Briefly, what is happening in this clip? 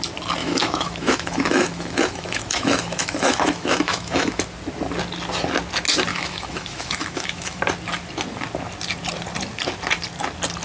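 Close-up mukbang eating sounds: irregular biting, crunching and chewing of crispy pata (deep-fried pork knuckle).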